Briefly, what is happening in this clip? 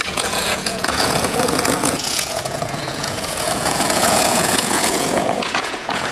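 Skateboard wheels rolling over rough street pavement, with a few sharp knocks of the board hitting the ground.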